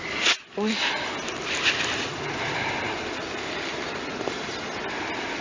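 Steady outdoor background hum with no clear source, opened by a brief snatch of voice. About two thirds of half a second in there is a sharp click, followed by a moment of near silence.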